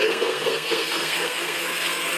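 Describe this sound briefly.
NutriBullet personal blender running, blending berries with watermelon juice.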